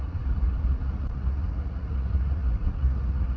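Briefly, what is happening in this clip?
Steady low rumble with a faint hiss, like a motor or engine running.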